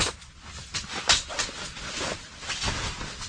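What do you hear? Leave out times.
Folding camp cot being unfolded: its fabric bed rustling while the metal frame legs clack and knock several times as they swing open.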